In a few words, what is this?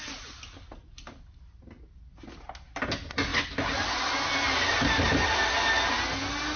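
power tool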